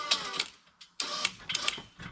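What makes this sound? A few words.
winch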